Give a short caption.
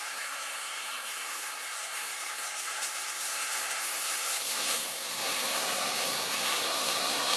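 Loaded freight wagons rolling past with steady wheel noise.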